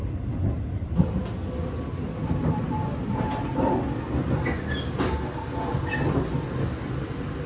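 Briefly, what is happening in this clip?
Interior running noise of the Sunrise Izumo sleeper express: a steady low rumble of the train moving along the rails.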